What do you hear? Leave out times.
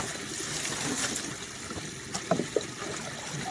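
Steady running water, with a handful of short splashes and knocks.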